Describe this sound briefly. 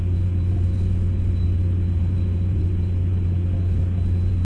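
Steady low hum and rumble with no change and no distinct events: the recording's constant background noise.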